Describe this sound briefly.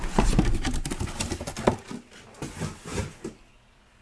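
Cardboard hobby boxes of hockey cards being handled, with a flurry of light knocks, scrapes and rustles as they come out of the shipping case and are stacked.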